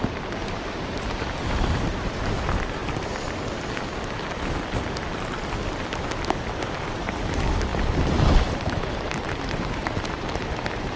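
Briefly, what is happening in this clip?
Steady rain falling on lake water around a kayak, an even hiss with scattered sharper ticks of individual drops.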